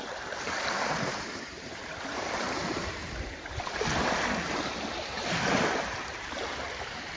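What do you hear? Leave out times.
Small wind-driven waves washing onto a lake shore.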